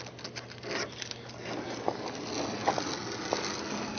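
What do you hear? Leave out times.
Blue painter's tape being peeled off a car's grille surround and bumper, giving irregular crackles and short tearing sounds as it comes away, with crinkling as the used tape bunches up in the hand.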